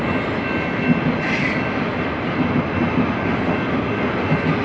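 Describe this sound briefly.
Double-stack intermodal container train rolling past on a curve: a steady rumble of the cars, with a thin, high, steady wheel squeal and scattered sharp clicks from the wheels on the rails.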